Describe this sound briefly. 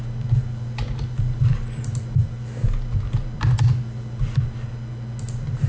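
Computer keyboard keys pressed in scattered, irregular strokes while text is pasted and blank lines are added in a document, over a steady low hum.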